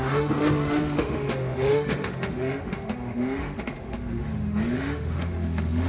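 Pickup truck engine revving over and over, a string of quick rising revs, with scattered sharp clicks.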